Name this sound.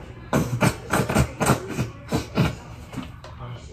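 pouring water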